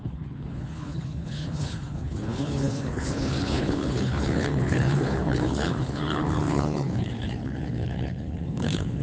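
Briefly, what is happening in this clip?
Off-road dirt bikes racing away from a mass start at full throttle, engines revving up and down through the gears, with one bike passing close to the microphone.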